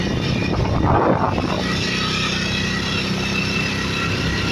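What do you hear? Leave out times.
Train in motion, heard from inside as it crosses a bridge.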